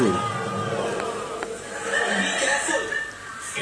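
Sitcom audio playing from a television in the room: a voice right at the start, then quieter indistinct sound from the set over a faint steady hum.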